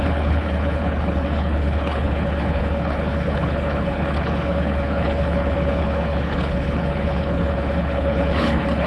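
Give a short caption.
A steady low rumble with a constant hum on one pitch, unchanging throughout, like a running engine or machine.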